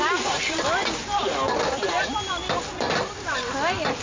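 Noodles and bean sprouts sizzling in a hot wok as they are stir-fried, with a metal ladle scraping and knocking against the wok several times.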